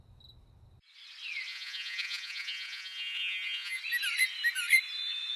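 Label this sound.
birds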